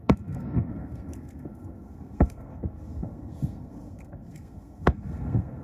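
Aerial firework shells bursting: three loud bangs about two and a half seconds apart, with smaller pops and rumbling between them.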